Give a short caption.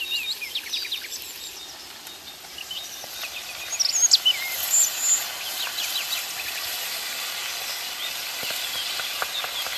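Songbirds chirping and calling on and off, with a few sharp knocks as a knife handle taps pomegranate seeds out of a halved fruit.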